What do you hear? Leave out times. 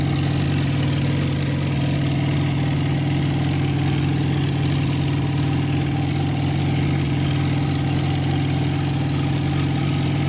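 A boat engine running steadily at one unchanging speed.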